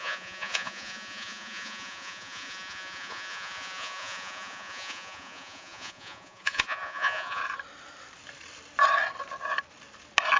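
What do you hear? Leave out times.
Squid stir-fry sizzling in its sauce in a pan, with a spatula scraping and tapping the pan now and then as it is stirred.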